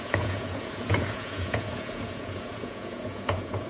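Diced potatoes and vegetables with grated tomato sizzling in a nonstick frying pan while a wooden spatula stirs them, with a few light knocks of the spatula against the pan.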